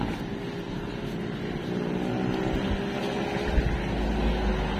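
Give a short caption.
Street traffic: a motor vehicle's engine running close by, its pitch rising slightly.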